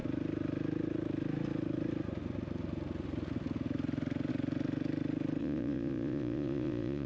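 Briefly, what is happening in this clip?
Dirt bike engine running under way, the revs falling off briefly several times as the throttle closes and picking up again.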